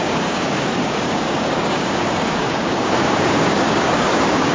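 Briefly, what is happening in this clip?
Loud, steady rushing of a mountain creek's white water cascading down a narrow rocky gorge.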